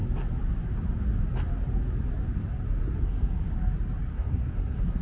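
Outdoor background noise: a steady low rumble with a few faint ticks.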